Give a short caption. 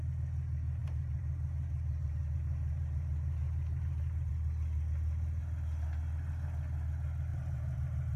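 Lifted Jeep Wrangler's engine running at a low, steady idle as it crawls slowly into a dug-out frame-twister pit.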